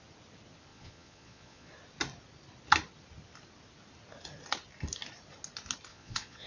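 Homemade white-glue-and-detergent slime being squeezed and kneaded by hand, giving faint, sharp little clicks and pops. There are two single pops about one and a half and two and a half seconds in, then a quicker, irregular run of them from about four seconds in.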